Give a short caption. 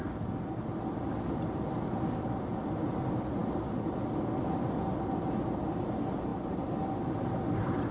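Steady road and engine noise of a car cruising at highway speed, heard from inside the cabin.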